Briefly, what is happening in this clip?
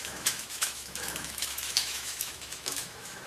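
Dry rose leaves and twigs rustling and crackling in quick, irregular crinkles as gloved hands strip the leaves off rose branches.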